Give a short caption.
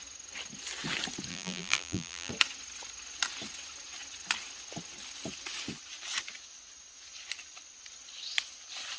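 Fern fronds being snapped off by hand and leafy undergrowth rustling, with many sharp clicks and soft thumps.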